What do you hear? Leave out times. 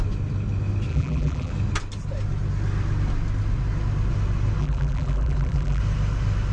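Tractor's diesel engine running steadily, heard from inside the cab.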